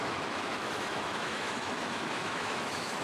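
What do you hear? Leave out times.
Freight train of covered hoppers and tank cars rolling past at speed: steady loud rolling noise of steel wheels on rail, with a faint wavering wheel squeal that comes and goes.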